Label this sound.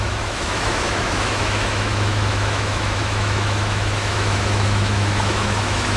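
sea waves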